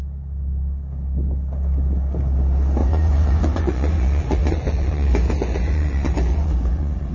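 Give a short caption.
Regional diesel railcar passing: a steady low engine hum.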